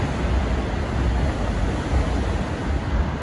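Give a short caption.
Surf breaking on a beach, with wind buffeting the microphone in a low, uneven rumble.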